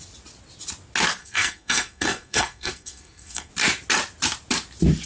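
A deck of oracle cards being shuffled by hand: an irregular run of soft card slaps, about three a second, starting about half a second in, with a duller knock near the end.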